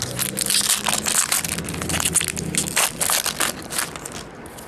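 Crinkly foil wrapper of a trading-card pack being ripped open and crumpled by hand: a dense crackling that lasts about four seconds and then dies away.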